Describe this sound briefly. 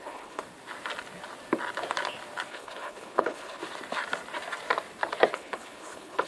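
Irregular light taps and clicks of five-week-old kittens' paws and claws on wooden floorboards as they play.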